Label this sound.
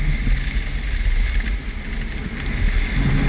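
wind noise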